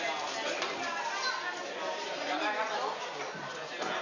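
Restaurant chatter: many diners' voices talking over one another in a large dining room, with no single voice standing out.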